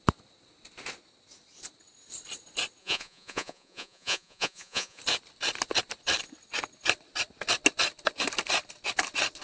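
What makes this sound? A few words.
handling noise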